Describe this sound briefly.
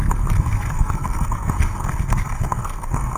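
Mountain bike riding fast down a muddy dirt singletrack: wind rumbling on the microphone over the steady rattle and rumble of the bike on the rough trail.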